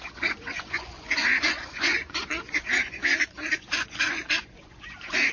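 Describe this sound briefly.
A flock of mallard ducks quacking continually, many short calls overlapping, as they crowd in begging for food.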